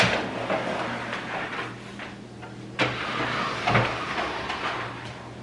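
Sewing machines being slid across a wooden tabletop and set down: scraping with a few knocks, over a faint steady hum.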